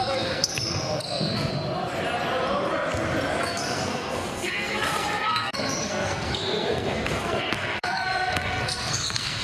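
Basketball game sound in a large reverberant gym: indistinct voices of players and onlookers with a basketball bouncing on the hardwood, broken by brief drops at the clip edits.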